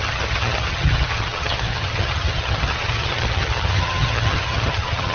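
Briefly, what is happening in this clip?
Rain falling steadily on a tarp shelter.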